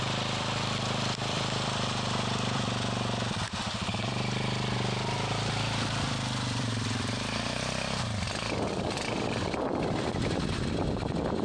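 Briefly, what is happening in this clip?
Suzuki King Quad ATV's single-cylinder four-stroke engine idling, with several short revs.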